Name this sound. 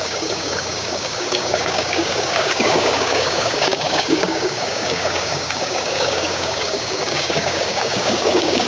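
water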